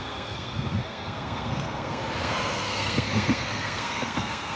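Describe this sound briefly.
Road traffic on a wet road: a steady hiss of tyres that swells and fades as cars pass.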